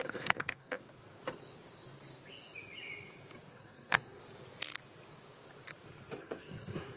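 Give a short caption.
A chorus of forest insects shrilling continuously in two high tones, one of them pulsing evenly. A few sharp knocks stand out over it.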